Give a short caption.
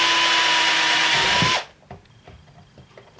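Electric drill with a 6 mm bit boring through the plastic body shell of a model locomotive.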